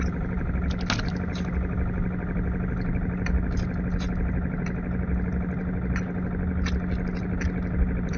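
A steady low hum, with scattered light clicks and knocks from fishing line and gear being handled in a wooden outrigger boat; one sharper click about a second in.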